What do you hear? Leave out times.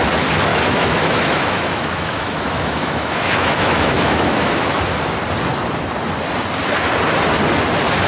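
Surf breaking and washing up a sandy beach.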